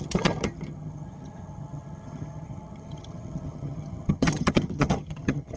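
Clattering knocks of gear being handled in a small fibreglass boat, in two bursts, about four seconds apart, over a steady low hum.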